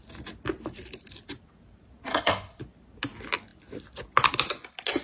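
Fluffy white slime being poked, pressed and scooped with a plastic spoon, making a scatter of small sticky clicks and crackles, with a few louder ones in the second half.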